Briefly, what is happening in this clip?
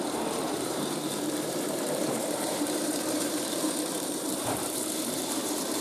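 A 009 narrow-gauge model steam locomotive and its wagons running along the layout track: a steady motor hum and wheel rumble.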